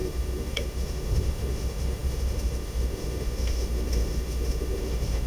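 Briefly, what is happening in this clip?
A steady low rumble under a high, on-and-off chirring of insects, with a few sharp clicks.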